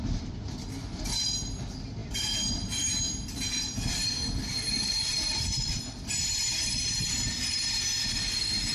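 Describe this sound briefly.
NSW TrainLink OSCAR H set double-deck electric train rolling slowly past over a low rumble.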